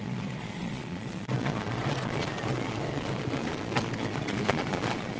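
Steady low hum of a supermarket frozen-food aisle, with irregular clicks and crackles from cardboard boxes of frozen food being handled.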